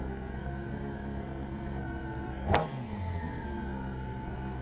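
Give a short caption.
Sport motorcycle engine idling steadily.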